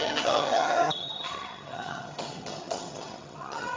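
Football players and onlookers shouting and calling out. A dense mix of voices cuts off abruptly about a second in, followed by scattered short shouts and several sharp taps of a football being kicked.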